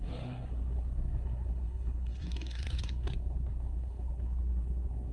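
Fishing boat's engine idling with a steady low rumble. A brief rattly hiss lasts about a second, starting about two seconds in.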